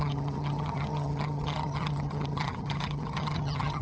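A vehicle driving along a street: a steady, even engine and road drone with frequent small ticks and rattles over it.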